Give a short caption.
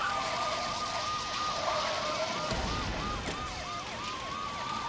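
Several emergency-vehicle sirens sounding over one another: one winds slowly up in pitch and falls, while others yelp in quick repeated sweeps.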